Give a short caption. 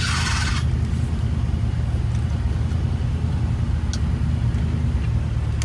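Scattered clicks and knocks.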